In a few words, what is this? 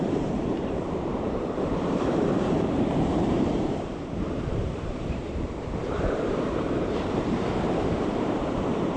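surf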